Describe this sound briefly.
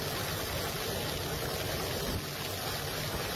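Loud, steady cabin noise of an aircraft in flight, engine and airflow, with wind buffeting the microphone.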